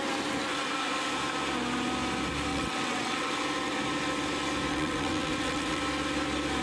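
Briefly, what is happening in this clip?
Shantui crawler bulldozer's diesel engine running steadily under load as it pushes dirt. Its deep rumble fades and comes back a few times as the load changes.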